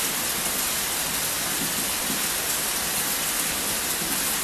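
Steady, even hiss of background noise with no distinct events, the same hiss that runs under the narration on either side.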